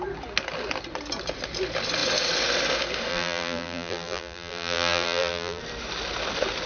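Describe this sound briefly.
Tightly rolled Alishan oolong tea leaves sliding and rattling in a foil bag inside a metal tea tin, with the bag crinkling.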